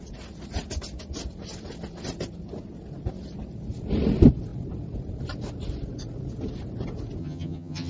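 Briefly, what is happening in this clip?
Bedding being handled as a sheet is spread and tucked onto a child's bed.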